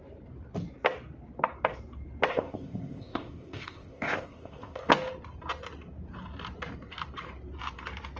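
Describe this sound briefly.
Scissors cutting into a large thin plastic water bottle: a run of irregular sharp clicks and crackles as the plastic is snipped and flexed.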